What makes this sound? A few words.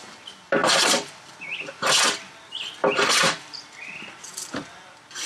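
hand plane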